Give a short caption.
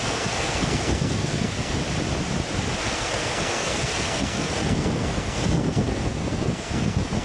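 Steady rushing of a whitewater river rapid, with wind buffeting the microphone in uneven gusts.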